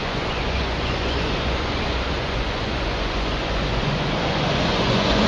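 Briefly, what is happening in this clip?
Steady rush of floodwater running over the road.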